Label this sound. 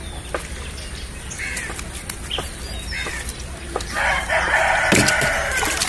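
rooster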